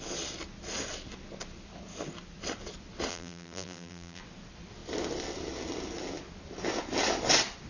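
Close-up eating sounds: chewing with small chopstick clicks, then noisy slurping and gulping from a bowl from about five seconds in, and a knock near the end as the bowl is set down on the table.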